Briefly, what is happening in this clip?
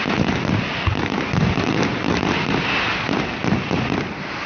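Aerial fireworks bursting in a rapid, unbroken barrage of bangs.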